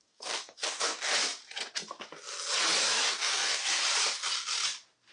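Brown kraft-paper shipping sleeve being torn open by hand: a run of short rips and crinkles, then one long tear of about two seconds.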